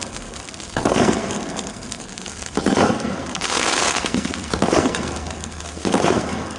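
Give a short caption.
Category 3 combination Roman candle firing shot after shot.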